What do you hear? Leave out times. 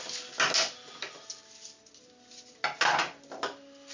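Handling noise as a silk parachute's lines are untangled on a cluttered work table.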